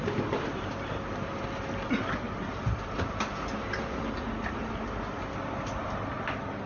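Steady hum inside a stationary electric train carriage at the platform, with scattered knocks and clicks from passengers getting off with their bags.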